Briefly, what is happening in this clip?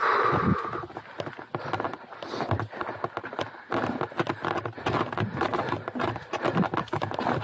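Chromag hardtail mountain bike clattering down a rocky, rooty trail: tyres on dirt and rock, with the bike rattling and knocking over the bumps.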